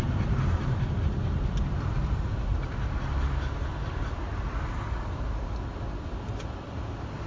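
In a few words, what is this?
car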